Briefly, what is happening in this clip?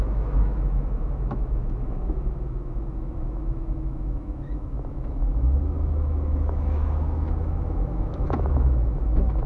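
Car driving in city traffic, heard from inside the cabin.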